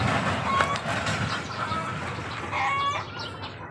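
Birds calling outdoors: a few short pitched calls, the clearest a louder call about three seconds in.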